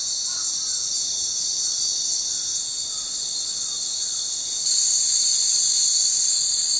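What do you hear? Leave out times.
Dense summer chorus of cicadas buzzing steadily and high-pitched.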